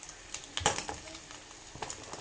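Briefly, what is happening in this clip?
Oxtail pieces sizzling in a nonstick frying pan as a silicone spatula stirs them: a steady frying hiss with frequent sharp clacks and scrapes as the pieces are turned against the pan.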